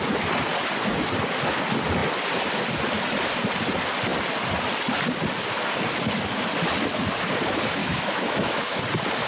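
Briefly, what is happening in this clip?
Horses wading through a shallow creek, their legs churning and splashing the water in a steady rush.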